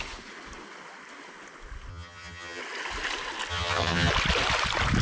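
Sea water washing and splashing, with wind gusting on the microphone. The rushing grows louder and the low buffeting returns strongly about four seconds in.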